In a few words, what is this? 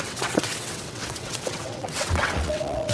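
chicken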